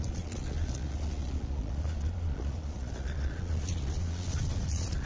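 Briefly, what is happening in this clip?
Footsteps pushing through dry grass and brush: irregular crackling and swishing of stems, with a steady low rumble on the microphone.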